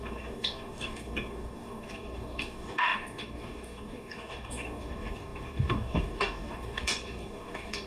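A person eating a bone-in beef short rib: chewing and mouth noises with scattered small clicks, a sharp knock about three seconds in, and a run of louder clicks a few seconds later.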